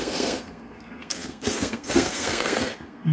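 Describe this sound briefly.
A man slurping ramen noodles off chopsticks: a string of about ten hissing slurps, some long and some short, with brief pauses between.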